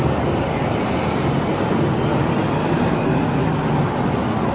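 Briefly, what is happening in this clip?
Steady road traffic noise from a busy street.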